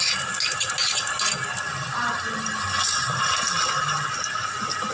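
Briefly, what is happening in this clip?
Whole spice seeds dropped into a tiny pan of hot oil, with a few light spoon taps.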